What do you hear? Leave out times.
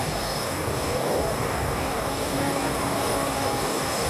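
GB Models Yak-55M radio-controlled aerobatic model plane flying overhead, its engine and propeller a steady drone that drifts slightly up and down in pitch.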